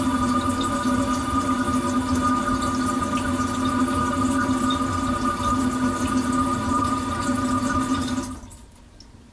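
Toilet tank refilling after a flush: a faint, steady hiss of water through the fill valve, with a steady humming tone, that cuts off suddenly about eight and a half seconds in as the valve shuts.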